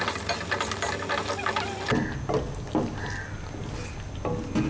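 Wooden spoon stirring thick creamy curry in a steel pot: quick clicks and scrapes against the pot, with a wet hiss. These come thick and fast for about two seconds, then the hiss drops and only scattered scrapes follow.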